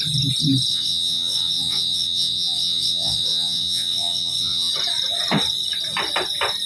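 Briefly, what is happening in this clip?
Night chorus of crickets and other insects.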